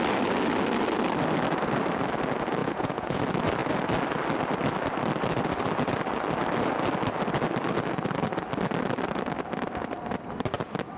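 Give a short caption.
Massed fireworks display: a dense, unbroken barrage of shells bursting with crackling and banging.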